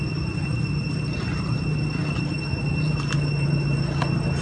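Steady low hum with a thin, steady high whine over it, and a few faint light clicks.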